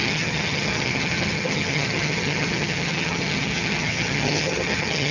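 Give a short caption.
Indian Railways passenger train running at speed, heard from a coach window: a steady rumble of wheels on rails with rushing wind.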